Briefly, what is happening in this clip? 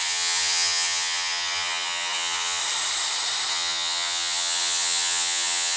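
White noise played from a smartphone speaker, a steady hiss with little bass, picked up by a HyperX QuadCast in its omnidirectional pattern. The level stays nearly even as the phone is moved around the microphone, as expected of an omnidirectional pickup.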